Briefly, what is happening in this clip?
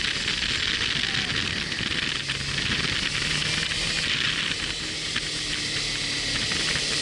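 Motorcycle engine running under way.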